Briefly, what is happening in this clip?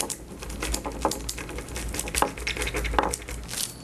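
A tracing wheel rolled along a pattern line over dressmaker's tracing paper on a table, transferring the line, giving a scratchy run of clicks and ticks.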